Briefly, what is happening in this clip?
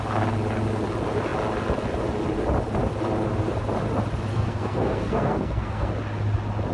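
Super Puma twin-turbine helicopter flying close overhead with an underslung load.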